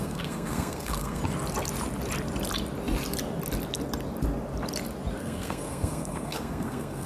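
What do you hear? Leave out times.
People eating rice with their hands: soft chewing and mouth sounds, fingers working food on plates, and scattered small clicks.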